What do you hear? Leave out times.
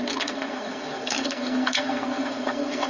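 Small plastic clicks and snaps from a laptop's plastic screen bezel being fitted onto the lid and pressed into its clips.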